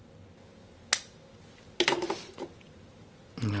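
Spring-loaded lancing device firing to prick a fingertip: a single sharp click about a second in.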